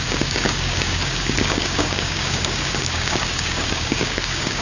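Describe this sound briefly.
Steady rain falling.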